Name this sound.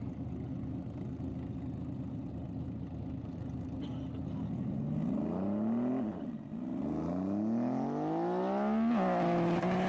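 car engine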